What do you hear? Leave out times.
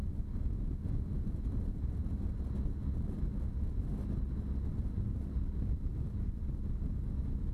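Wind and road noise from a Honda CTX1300 motorcycle cruising at highway speed, with a steady hum from its V4 engine underneath.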